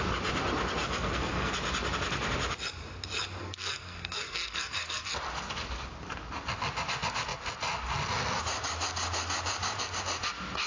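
Hand file rasping across a tape dispenser's metal cutter blade in quick repeated strokes, then a coarse sanding block rubbing back and forth on it, to clean off old glue and surface rust.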